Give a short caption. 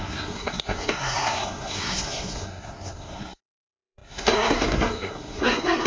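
Fingerboard clicking and clacking as it is ridden and flipped across a wooden floor and onto toy ramps.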